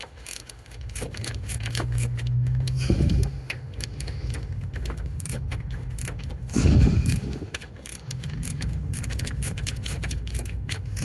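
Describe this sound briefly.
Hand wrench working the rear alternator bolt in a cramped engine bay: a steady run of small metallic clicks and clinks.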